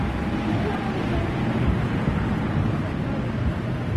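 Articulated electric tram running along the street at low speed, with steady street and traffic noise.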